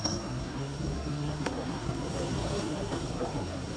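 Low-speed street traffic: a motor scooter and a car driving slowly past, with a steady low engine hum and one light click about one and a half seconds in.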